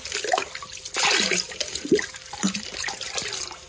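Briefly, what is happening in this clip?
A knife cuts through a plastic bottle with crackly clicks.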